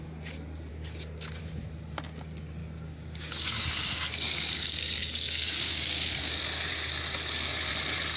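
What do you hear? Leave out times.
Steady low hum of a running diesel generator.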